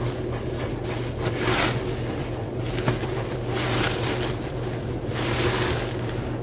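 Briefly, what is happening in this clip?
A sponge full of soapy dish-soap suds being squeezed in slow, repeated squishes.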